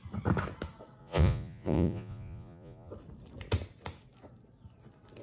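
Handling sounds from opening a small cardboard speed-cube box: scattered sharp knocks and taps as scissors and fingers work at the seal on the box and the scissors are set down on the desk, the loudest knock about a second in.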